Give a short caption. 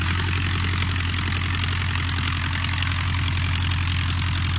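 A British Aircraft Eagle light aircraft's piston engine and propeller running steadily at low throttle while it taxis.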